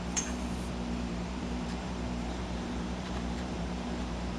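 A steady low machine hum with an even rushing noise over it, and a light click about half a second in as the harness webbing and its metal buckle are handled.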